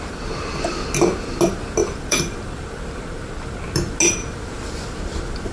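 A metal spoon clinking against a ceramic plate while eating, about seven light clinks: a run of five in the first half and two more just after three and a half seconds in, the last the loudest.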